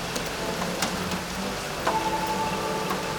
from/behind window, Mladinska, Maribor, Slovenia - rain in april, chocolate